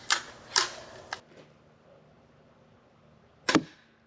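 Crossbow being shot: a few sharp snaps in the first second and a half, then a louder snap near the end.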